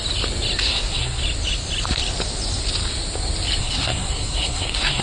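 Rural outdoor ambience: a high chirping call repeated about five times half a second in two runs, over a low steady rumble, with a few sharp footstep clicks on brick paving.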